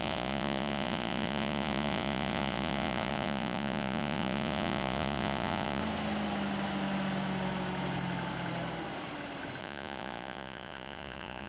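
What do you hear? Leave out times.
Heavy dump truck's diesel engine pulling under load.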